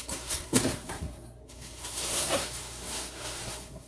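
Cardboard box being opened by hand: several sharp knocks and clicks of cardboard flaps being handled, then a longer rustling scrape about two seconds in.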